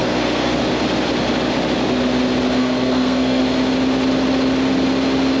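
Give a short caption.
BMW GS Adventure motorcycle cruising on the open road: a steady engine drone under a rush of wind and road noise.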